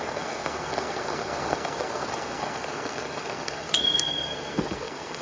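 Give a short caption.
Sliced mushrooms sizzling and bubbling steadily in butter in a skillet, the water they have released simmering.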